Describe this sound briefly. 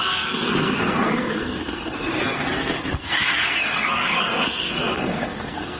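Hot-water carpet extraction: the vacuum of a carpet cleaning machine pulls air and water through the stair tool and its hose, a continuous rushing with a wavering pitch.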